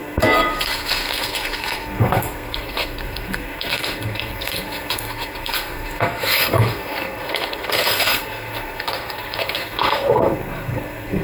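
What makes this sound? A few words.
hand mixer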